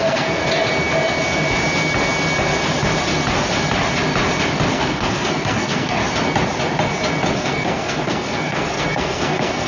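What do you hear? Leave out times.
Forging-shop din.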